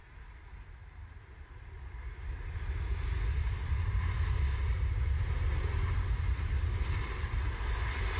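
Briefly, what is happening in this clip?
Airbus A350-900 airliner's Rolls-Royce Trent XWB jet engines roaring during the landing rollout just after touchdown.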